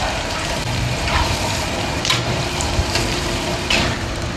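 Stir-fried vegetables and chicken sizzling in a wok over a high gas flame, with the steady rush of the burner underneath. A metal wok spatula scrapes through the food and clinks sharply against the wok twice, about two and four seconds in.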